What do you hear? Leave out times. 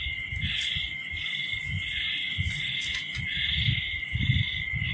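Night chorus of calling animals.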